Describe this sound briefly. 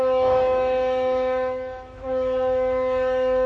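A cargo ship sliding sideways down greased launch ways, a steady grinding tone from the hull.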